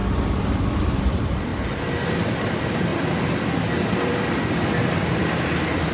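Steady mechanical hum and hiss of an underground metro station heard from a descending escalator. A faint high steady whine joins about one and a half seconds in.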